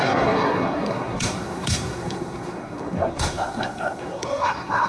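Consumer fireworks: the crackling hiss of a burst dies away, then about five separate sharp bangs from shells and rising comets, two of them close together near the end.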